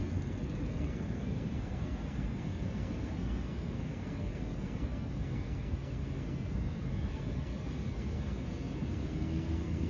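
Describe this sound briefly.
Steady low rumble of city street ambience, mostly traffic noise, with no single event standing out.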